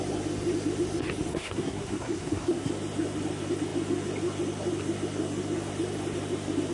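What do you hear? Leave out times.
Large aquarium's filtration running: steady water noise with a low hum, and a couple of short clicks.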